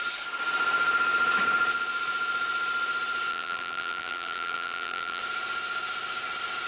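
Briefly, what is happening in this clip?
Automatic dry-type garlic peeling machine running: compressed air blowing through it with a loud steady hiss.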